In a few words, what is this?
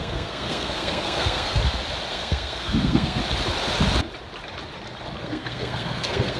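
ocean waves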